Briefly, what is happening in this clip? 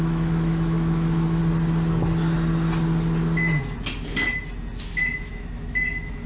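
Microwave oven running with a steady hum.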